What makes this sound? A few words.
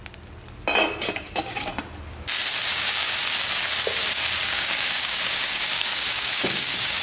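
frying meat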